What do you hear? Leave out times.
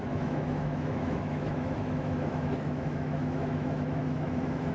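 Narrow-gauge train running, heard from on board: a steady rumble of the moving train.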